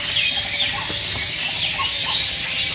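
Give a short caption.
A dense chorus of many small birds chirping and twittering without a break, with scattered short, lower calls among them and a faint steady low hum underneath.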